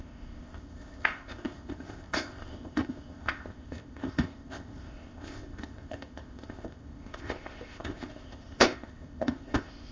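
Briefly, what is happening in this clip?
Irregular sharp clicks and knocks of a vacuum cleaner's plastic housing being handled and worked apart.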